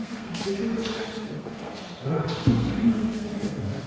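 Indistinct talking of people close by, with a low thump a little past the middle.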